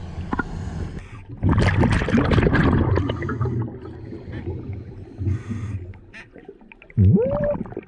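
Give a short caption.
Scuba diver breathing through a regulator underwater.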